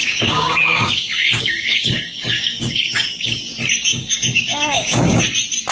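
Steady high-pitched chorus of insects, with scattered short knocks and a few brief squeaks over it, and a louder clatter about four and a half seconds in.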